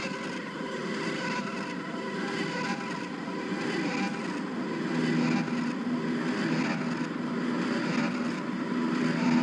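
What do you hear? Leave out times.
Electric guitar played through a home-built rotating tape-drum delay whose repeats come out of eight speakers set in a circle inside a lampshade: a dense, smeared wash of overlapping guitar notes.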